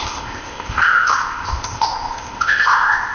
Madeira, Levada do Norte - cave
water dripping in a small mountain cave